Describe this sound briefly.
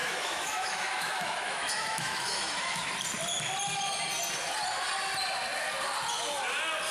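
A basketball being dribbled on a hardwood gym floor during a game, mixed with players and spectators calling out indistinctly, echoing in a large gym hall.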